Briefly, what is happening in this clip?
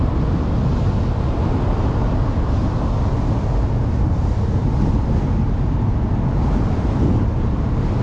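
Steady road noise of a car driving, a low rumble of tyres and engine with wind noise on the onboard camera's microphone.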